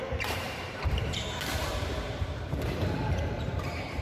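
Badminton doubles rally on a wooden court: several sharp racket strikes on the shuttlecock a second or so apart, with shoes squeaking and feet thudding on the floor.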